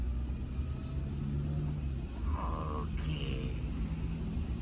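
Maruti Zen hatchback driving along a road: steady engine hum and low road rumble. A short vocal sound comes over it about two and a half seconds in.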